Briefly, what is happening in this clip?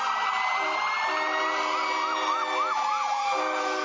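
Several fire engine sirens sounding at once.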